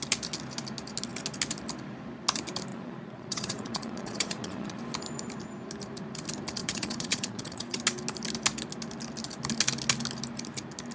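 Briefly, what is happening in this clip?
Typing on a computer keyboard: a long run of quick, irregular key clicks as a sentence is typed out.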